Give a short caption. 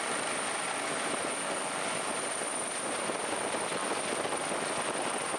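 Helicopter heard from on board: a steady, dense rushing noise with a high, steady whine running through it.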